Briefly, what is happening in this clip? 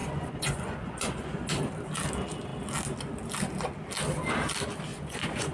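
A person chewing and smacking food.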